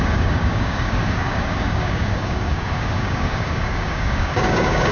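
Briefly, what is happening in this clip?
Claas Jaguar 990 forage harvester running and chopping maize, a loud, steady mechanical drone.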